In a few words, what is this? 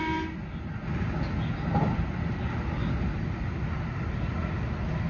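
train horn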